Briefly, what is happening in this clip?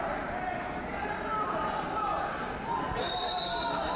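Murmur of many voices in a large gym hall, with about ten short, high-pitched squeaks scattered through it.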